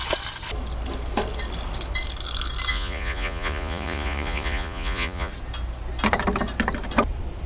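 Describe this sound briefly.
Tea being made by hand: liquid poured in short spells from a glass teapot into a metal mug, with light clinks of glass. A steady low rumble lies underneath.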